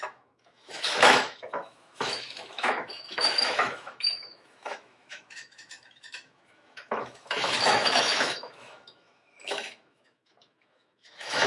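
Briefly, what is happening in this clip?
Wooden floor loom clattering through repeated weaving strokes: the beater swings against the cloth and the loom's parts knock and rattle.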